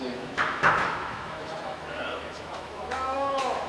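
A racquetball bounced twice on the court floor before a serve, two sharp knocks about half a second apart near the start, with quiet voices talking around them.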